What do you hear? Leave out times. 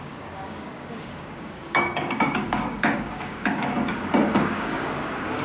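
Metal knocks and clinks from a splined gear shaft being handled in a lathe's four-jaw chuck and from the chuck key being worked.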